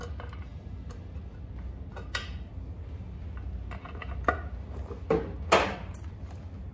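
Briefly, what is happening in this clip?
Metal parts being handled: light knocks and taps as an LS engine's front timing cover is fitted against the block.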